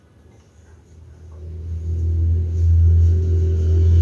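A low, steady hum fades in about a second in and then holds level; before it there is near silence.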